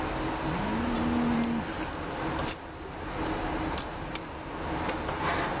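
Metal glassblowing hand tools clinking against the blowpipe and the glass piece at the workbench: a scattering of sharp clicks over a steady low rumble of the hot shop's furnaces.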